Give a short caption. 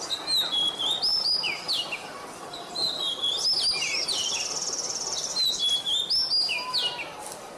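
Oriental magpie-robin singing.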